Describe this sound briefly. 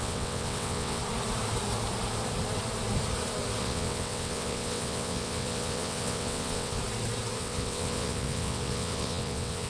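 Honeybee swarm humming steadily as the bees crowd and fly around the hive's entrance hole.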